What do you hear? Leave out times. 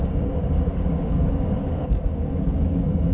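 Wind buffeting and steady road rumble on a handlebar-mounted GoPro Session as a road bike descends at speed, a continuous low rush with tyre noise from the asphalt.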